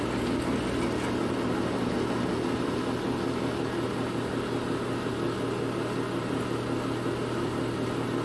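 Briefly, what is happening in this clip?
Drill press motor and belt drive running steadily with a constant hum.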